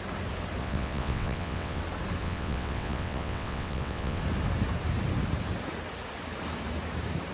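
Water rushing and splashing through a breached beaver dam, with the low steady hum of the Bobcat E35 mini excavator's diesel engine underneath as its bucket works in the stream.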